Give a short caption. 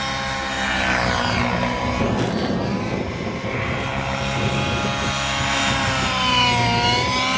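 Engine of a radio-controlled model aircraft running steadily as the model makes repeated low passes, its pitch dropping each time it goes by.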